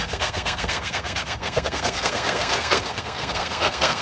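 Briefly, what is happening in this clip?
A terry-cloth towel rubbing over the smooth leather of a white leather sneaker in repeated strokes, with a couple of short pauses.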